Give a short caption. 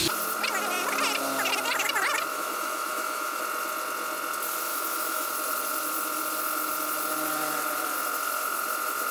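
Compressed-air spray gun spraying paint: a steady airy hiss with a constant whistle-like tone running through it.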